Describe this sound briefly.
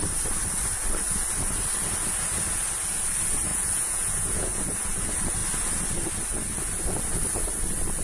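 Sea surf: small waves breaking and washing up the shore in a steady, unbroken hiss, with wind on the microphone.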